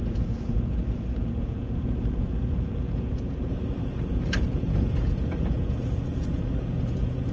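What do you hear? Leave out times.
A vehicle driving slowly on a dirt road: a steady low engine drone with tyre rumble on the unpaved surface, and a few sharp clicks.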